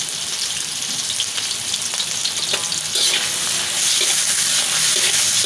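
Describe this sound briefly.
Fish cake slices and garlic sizzling in hot oil in a wok.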